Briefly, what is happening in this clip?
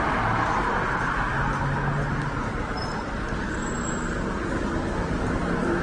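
City street traffic: a steady wash of tyre and engine noise from passing cars.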